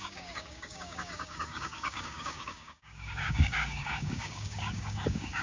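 American bully dog panting in quick, even breaths. The panting breaks off briefly about halfway and resumes louder, with a sharp thump just after.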